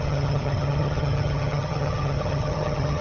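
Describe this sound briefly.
Steady drone of an engine running at constant speed.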